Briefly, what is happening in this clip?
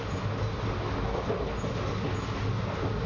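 Steady low rumble of the Mahamana Express passenger train running, heard from inside the coach, with faint light clicks over it.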